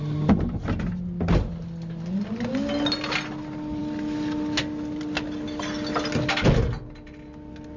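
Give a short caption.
Trash being handled in a garbage bin: plastic bags and boxes crackle, with scattered sharp knocks.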